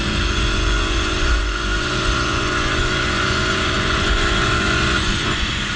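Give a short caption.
Honda XR dirt bike's four-stroke single-cylinder engine under way, its note climbing slowly as the bike picks up speed.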